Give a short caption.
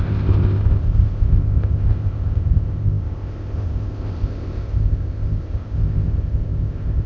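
Steady wind noise on the microphone of a camera moving at skating speed, mixed with the low rumble of inline skate wheels rolling over rough concrete.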